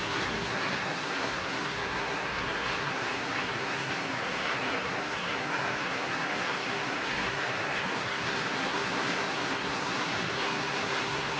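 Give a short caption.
Light rain falling steadily, a continuous even hiss.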